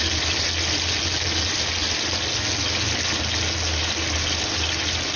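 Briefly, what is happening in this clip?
Sliced vegetables frying in a wide pan of hot oil.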